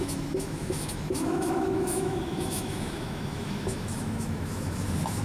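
Dry-erase marker writing on a whiteboard: short, faint, scratchy strokes with a few small clicks as the pen meets the board. A faint low hum sounds in the background about one to two and a half seconds in.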